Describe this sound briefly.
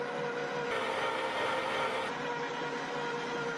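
Electric meat grinder's motor running steadily with a whine of several fixed tones, its sound shifting abruptly a few times.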